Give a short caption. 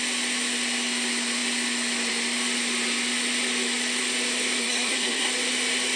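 Electric countertop blender running steadily, beating an egg batter as oil is drizzled in: an even motor hum with a whirring hiss.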